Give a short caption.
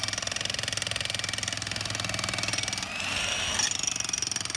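Corded electric demolition hammer (jackhammer) chiselling into hard, compacted ground to break open a fence post hole.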